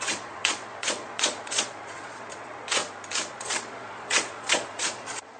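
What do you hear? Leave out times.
Steel cleaver chopping yardlong beans into small pieces on a thick round end-grain wooden board.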